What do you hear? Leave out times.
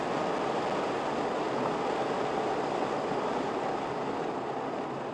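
Car engine and road noise heard from inside the cabin while driving at speed.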